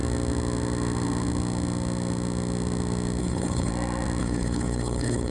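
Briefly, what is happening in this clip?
Steady electrical hum from the nest-box camera's microphone.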